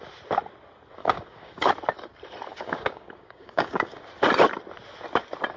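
Footsteps of boots on loose shale and rock: an uneven run of crunching, scraping steps about every half second to a second, the heaviest about four and a half seconds in.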